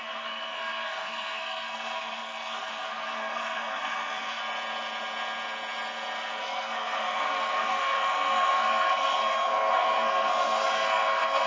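John Deere self-propelled forage harvester running with a steady, high, multi-toned whine, growing louder about halfway through as it drives closer.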